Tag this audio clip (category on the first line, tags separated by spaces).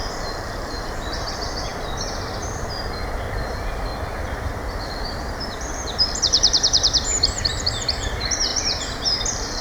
Soundscapes > Nature
field-recording raspberry-pi meadow soundscape nature